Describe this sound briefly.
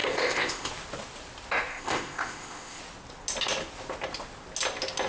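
Hand wrench clinking and clanking on a dirt bike's rear axle nut, in irregular sharp metal clicks and knocks, as a stuck nut that won't come off with a hand wrench is worked on.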